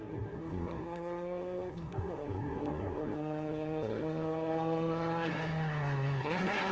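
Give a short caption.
Cooper Climax T45's Coventry Climax FPF 2.0-litre inline-four racing engine, loud and close, its revs swinging up and down through gear changes.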